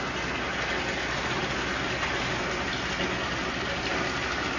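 Water running in a steady gush from an overhead supply pipe into a large round tank, splashing onto the water inside as the tank is filled.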